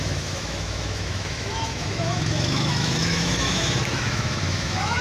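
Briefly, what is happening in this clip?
Background street noise: a motor vehicle engine running with a low rumble, and faint indistinct voices.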